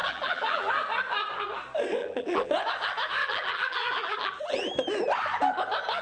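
Men laughing hard and at length, with a brief high squeal that rises and falls about four and a half seconds in.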